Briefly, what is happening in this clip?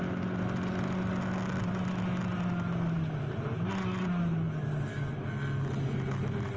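Race car engine at racing speed, heard from inside the stripped, caged cockpit.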